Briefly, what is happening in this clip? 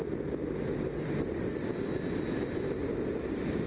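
Twin-engine RC plane (Nitroplanes Grand Cruiser) in steady flight, heard from on board: a dense, steady rush of its propellers and the wind over the airframe.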